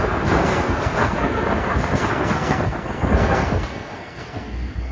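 Yokohama Municipal Subway 3000R-type train with Mitsubishi IGBT-VVVF drive departing the underground platform: a loud, steady rumble of wheels and running gear as the cars pass. The noise surges as the last car goes by, about three and a half seconds in, then falls away to a lower rumble as the train enters the tunnel.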